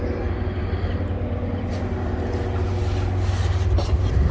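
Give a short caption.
Wind rumbling on the microphone over faint outdoor background.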